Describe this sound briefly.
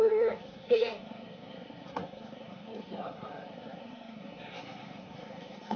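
A woman and a small child talking in high-pitched voices, over a steady low hum, with a few sharp knocks.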